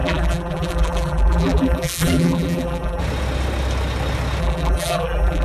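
Mack dump truck's diesel engine running steadily while the raised bed dumps its load of dirt. Short, loud, sharp bursts cut through it right at the start, about two seconds in, and again at the end.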